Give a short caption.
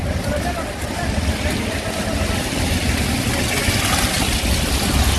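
Street traffic: vehicle engines running.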